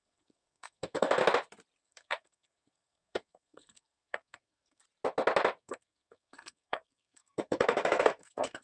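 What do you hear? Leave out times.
Several short knocks and scrapes of wooden pieces being handled.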